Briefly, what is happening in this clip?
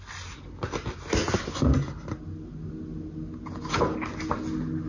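Pages of a large photo book being turned by hand: paper rustling and flapping in short bursts.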